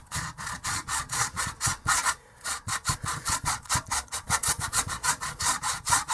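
Hacksaw cutting into the plastic casing of a laptop battery pack, in rapid even strokes about five a second, which stop shortly before the end.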